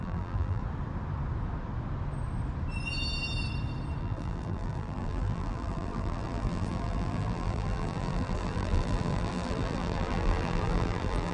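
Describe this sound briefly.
Steady low rumble of street traffic.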